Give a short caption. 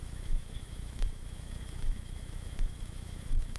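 Low wind and handling rumble on a helmet-mounted camera.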